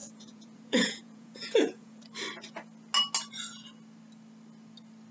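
A spoon clinking and scraping against a ceramic soup bowl as it stirs and scoops chicken noodle soup, in a handful of short, uneven clinks over the first four seconds.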